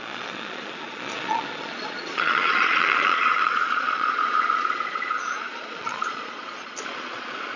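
Radio-controlled model trucks and construction machines running over a background of crowd chatter. A louder, steady hiss-like mechanical noise cuts in about two seconds in and eases off about three seconds later.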